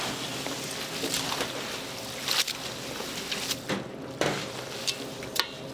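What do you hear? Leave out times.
Japchae being mixed in a large bowl: wet squishing with frequent short clicks and clinks of dishes, over a steady hum.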